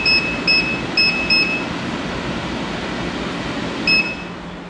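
Window-type air conditioner running with a steady fan whoosh, its newly fitted universal control board beeping as remote commands are received: five short beeps in quick succession, then one more about four seconds in.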